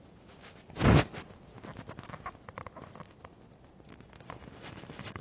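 Chipmunk cracking and husking sunflower seeds close by: a scatter of small crunchy clicks and crackles, with one loud sharp knock a little over half a second in.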